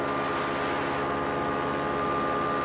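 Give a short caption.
Paramotor engine and propeller running steadily in flight, heard close up from the pilot's position.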